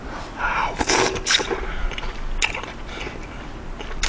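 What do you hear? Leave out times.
Close-miked eating sounds: a man chewing and slurping spicy braised chicken and aged-kimchi stew.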